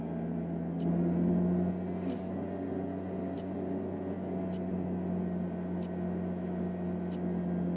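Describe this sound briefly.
Nissan Vanette van's engine pulling under heavy throttle, a steady drone heard from inside the cab.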